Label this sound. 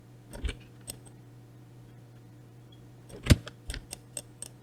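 computer keyboard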